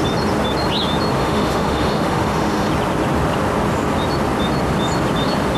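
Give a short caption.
Steady outdoor background hum with a small bird chirping in a quick repeated pattern.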